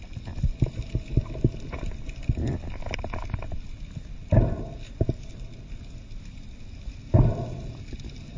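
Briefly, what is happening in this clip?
Muffled underwater sound from a submerged action camera: water sloshing and gurgling around the housing.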